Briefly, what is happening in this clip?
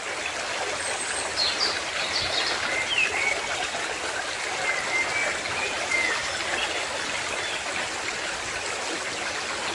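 A woodland creek flowing steadily, with birds chirping now and then over the water.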